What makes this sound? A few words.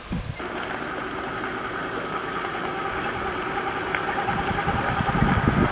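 vehicle engine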